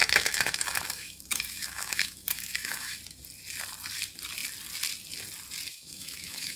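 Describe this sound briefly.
Foil tinsel, confetti and dry soap flakes crinkling and crunching as they are squeezed and rubbed between hands, a crackly rustle.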